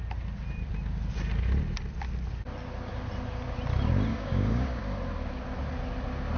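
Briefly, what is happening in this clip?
Porsche 944 four-cylinder engines driving at low speed, a steady engine drone with the revs rising and falling several times as the cars pull away and move along.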